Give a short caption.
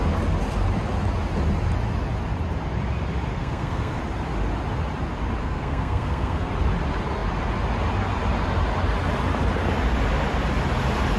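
Street traffic noise.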